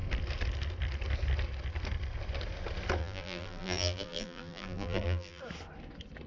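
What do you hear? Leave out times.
Wind buffeting the microphone of a handlebar-mounted camera on a road bike riding at speed.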